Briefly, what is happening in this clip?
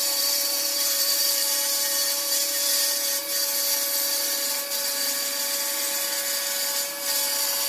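Electric combination woodworking machine (thickness planer with table saw) running, with boards being fed through it.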